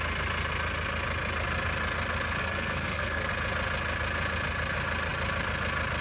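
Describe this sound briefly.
Tata 207 pickup's diesel engine idling steadily while its hydraulic tipper raises the load bed.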